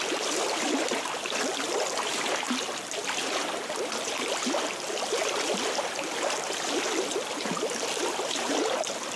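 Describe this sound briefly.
Small waves lapping and splashing irregularly against stones at the edge of a lake.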